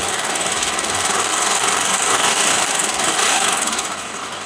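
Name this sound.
motorcycle engine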